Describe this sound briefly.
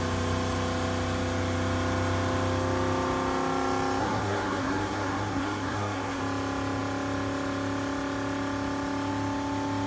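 Freshly rebuilt 2007 MerCruiser 8.1 Horizon, a fuel-injected big-block V8, running at a steady speed with an even drone.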